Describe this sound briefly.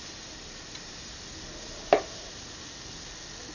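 Pancake batter sizzling faintly in a hot buttered non-stick frying pan.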